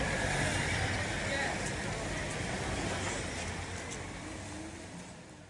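Steady noisy background bed, with faint voices in it, fading out gradually at the tail of a radio station promo.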